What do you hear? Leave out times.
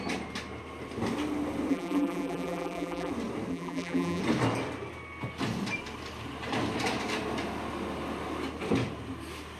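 Peterbilt 320 CNG garbage truck with an Amrep automated side-loader running while collecting carts, its engine humming under the whine of the hydraulic arm. Several sharp bangs ring out as carts are knocked against the hopper while being dumped.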